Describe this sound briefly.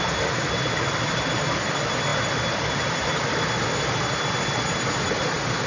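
Steady rushing of a forest stream, with a thin, steady high tone over it.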